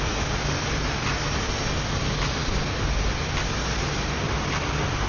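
Boeing 747-8's four GEnx jet engines, heard as a loud, steady roar with a deep rumble as the airliner rolls out on the runway after landing, ground spoilers up.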